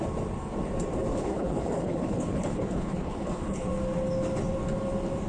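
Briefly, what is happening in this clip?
Keihan electric limited express train running: steady rolling rumble of wheels on rail with a few sharp clicks, and a motor whine that rises slowly in pitch as the train picks up speed.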